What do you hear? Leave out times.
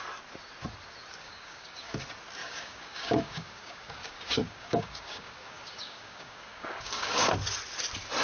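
Wooden boards knocking against a wooden frame as they are handled and laid in place.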